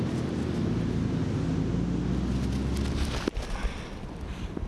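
Wind buffeting the microphone, a loud steady low rumble, with a sharp click about three seconds in after which the rumble is lighter.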